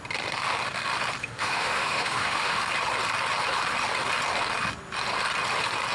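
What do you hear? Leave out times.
Hand-cranked burr coffee grinder grinding roasted coffee beans.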